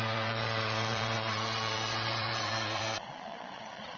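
Arena goal horn sounding one long, steady, low blast for a Seattle Kraken home goal, over a cheering crowd; it cuts off suddenly about three seconds in, leaving quieter arena noise.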